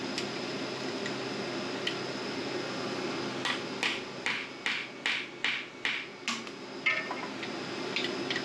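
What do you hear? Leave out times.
Hand ratchet wrench working a bolt on an engine's front cover.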